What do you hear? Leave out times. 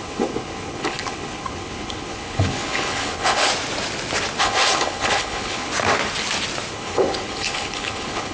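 Light clicks and knocks of hot rubber intake manifolds being lifted out of a pot of water and set down on the workbench, with water pouring out of them back into the pot.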